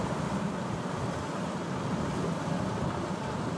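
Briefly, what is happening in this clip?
Large wildebeest herd crossing a river, the mass of animals churning through the water in one steady, unbroken rush of noise.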